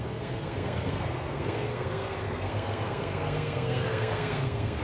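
Dirt-track race car engines running around the oval, several at once, their pitch sliding up and down as they accelerate and pass.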